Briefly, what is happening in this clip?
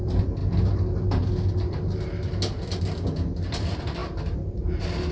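Elszyk lift car descending: a steady low hum of the lift running, heard inside the car.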